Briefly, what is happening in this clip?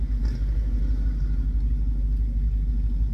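Cammed Hemi V8 Ram pickup heard from inside the cab: a deep low rumble with a few light clicks.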